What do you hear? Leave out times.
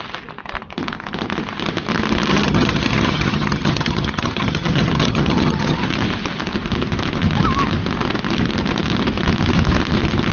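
Fireworks display: a dense, continuous barrage of aerial shell bangs and crackle.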